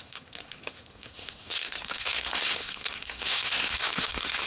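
Small clear plastic bags of diamond-painting drills crinkling and rustling as they are handled and sorted. A few light crackles come first, then steady crinkling from about two seconds in.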